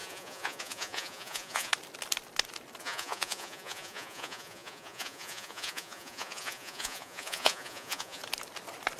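Wood fire crackling: burning logs giving off irregular sharp pops and snaps over a soft steady hiss, with one louder pop near the end.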